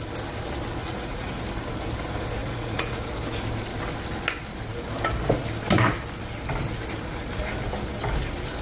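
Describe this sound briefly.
Raw goat meat chunks going into a hot pan of fried onion and masala, sizzling steadily, with a metal spoon knocking and scraping against the pan as the meat is stirred to coat in the curry base.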